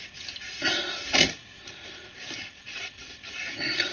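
A cloth rubbing along model railway rails, wiping rust paint off the rail tops in short, irregular strokes, with one sharper scrape about one and a half seconds in.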